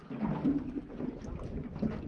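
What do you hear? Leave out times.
Wind buffeting the microphone and water slapping against the hull of a small aluminium boat, with scattered knocks and clatter from gear handled on deck.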